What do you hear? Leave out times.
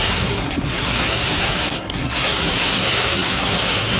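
Heavy rain pounding on a moving car's windshield and roof, heard from inside the cabin: a steady, loud hiss with a low rumble underneath.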